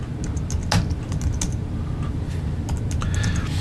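Typing on a computer keyboard: a few faint, scattered keystrokes, one louder than the rest about a second in.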